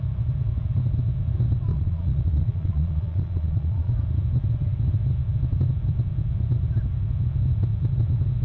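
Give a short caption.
A steady low rumble, loud and unbroken, with no distinct calls or knocks standing out.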